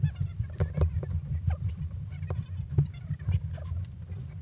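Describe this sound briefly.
KTM dirt bike engine running low and slow as it picks its way over rough woodland trail, with scattered knocks and rattles from the bike and brush.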